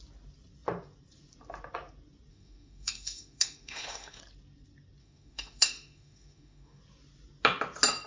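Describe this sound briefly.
Kitchen utensils clinking and knocking against dishes: scattered ringing clinks.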